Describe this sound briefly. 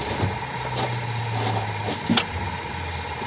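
Hyundai Ioniq's electric air-conditioning compressor running with a steady low hum and a faint higher whine, with light scattered ticking.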